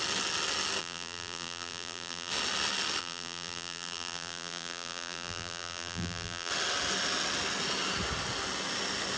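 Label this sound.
tattoo machine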